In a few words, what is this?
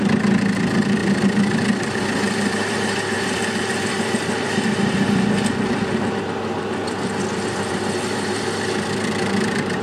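lathe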